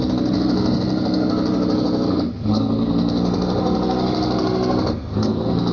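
A boat's engine running steadily at a constant speed. Its level dips briefly twice, about two and a half seconds in and again about five seconds in.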